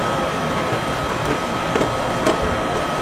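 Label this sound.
machine hum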